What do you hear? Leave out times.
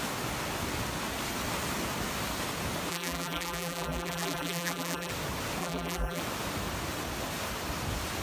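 Muddy floodwater rushing through a swollen river. Its churning standing waves make a steady, loud roar of rushing water.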